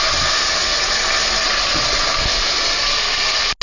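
Chopped onion and vegetables sizzling steadily in hot oil in a pot, at the sautéing stage before water is added. The sound breaks off for an instant near the end.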